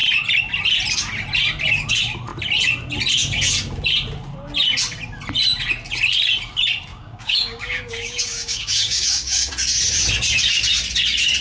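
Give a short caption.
Budgerigars calling.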